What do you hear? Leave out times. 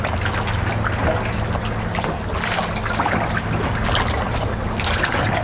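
Boat engine idling steadily with a low hum, over water sloshing against the hull.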